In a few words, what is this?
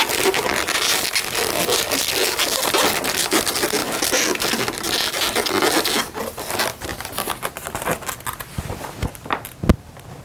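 balloons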